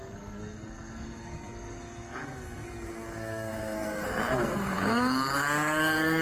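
Engine and propeller of a SIG Astro Hog radio-control model airplane in flight, getting louder as it comes closer. Its pitch dips briefly about four and a half seconds in, then climbs back.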